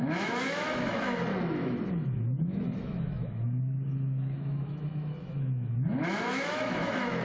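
Lexus LFA's V10 engine revved hard twice while standing still: each time the pitch climbs quickly to a high peak and falls back toward idle over about two seconds. Between the two revs the engine runs steadily a little above idle.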